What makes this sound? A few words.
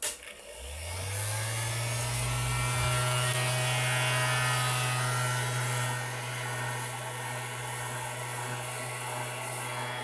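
heat gun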